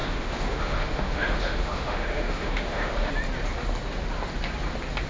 Taipei Main Station, Zhongzheng District, Taipei City - in the MRT Station
Taipei City, Taiwan, 4 November 2012